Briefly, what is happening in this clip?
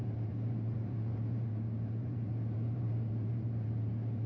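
Aircraft engines droning steadily as heard inside the cockpit on a night approach, a strong low hum over a constant rushing noise.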